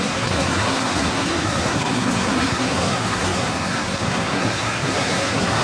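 Stone millstone of a traditional olive mill rolling round its basin and crushing whole olives into paste: a steady grinding rumble with scattered small clicks.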